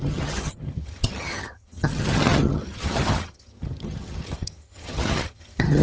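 Close rustling and rubbing noise on the microphone, irregular breath-like swishes, loudest about five and a half seconds in.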